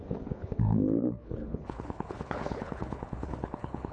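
Fishing reel clicking rapidly and evenly while a hooked bass is fought from the bank, with a short shout about a second in.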